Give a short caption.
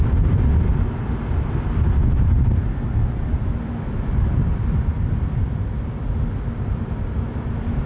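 Steady low rumble and hum of ship engines in a harbour, with irregular gusts of wind buffeting the microphone.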